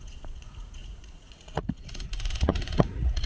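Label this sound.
airsoft gun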